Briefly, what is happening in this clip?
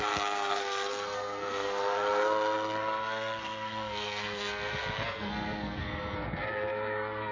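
Aprilia MotoGP racing motorcycle's V4 engine at full racing revs, climbing in pitch through a run of quick upshifts as it approaches.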